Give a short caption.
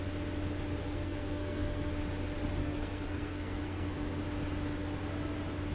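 Diesel generator set on a standing ex-JR 203-series commuter car, running steadily: a constant drone with a strong low hum tone.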